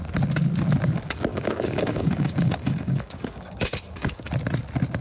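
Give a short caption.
Continuous low rumble with rapid, irregular clattering and knocking from moving fast along a sidewalk, with handling bumps on the phone's microphone.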